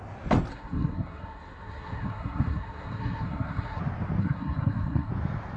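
Pickup truck's rear door shut with one loud slam about half a second in, followed by irregular soft knocks and rustling.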